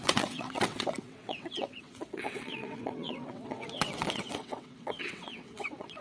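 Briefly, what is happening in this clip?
A flock of chickens and roosters clucking and calling.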